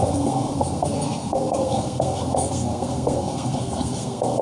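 Marker pen writing on a whiteboard: short, irregular squeaks and taps as the letters are formed, over a low steady hum.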